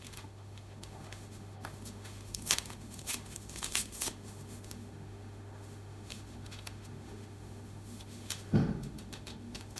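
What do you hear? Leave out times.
Small paper sachets of baking powder and vanilla sugar being torn open, crinkled and shaken out over a mixing bowl, in clusters of crackles and clicks.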